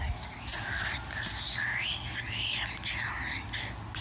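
A person whispering close to a phone microphone, with a few short handling clicks.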